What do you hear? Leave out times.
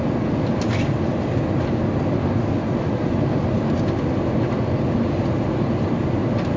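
Steady low roar inside the cabin of an Airbus A350 XWB on final approach, from its Rolls-Royce Trent XWB engines and the airflow.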